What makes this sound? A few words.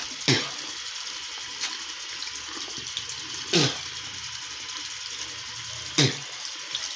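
toothbrush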